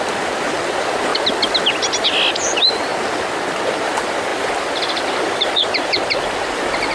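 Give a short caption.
Small songbird singing.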